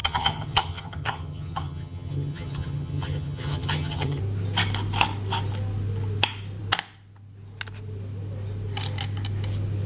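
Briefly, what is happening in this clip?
Clinks, taps and scrapes of a metal ring and other small metal pump parts being handled and fitted into the aluminium housing of a diesel injection pump, in clusters of sharp clicks. A steady low hum runs underneath.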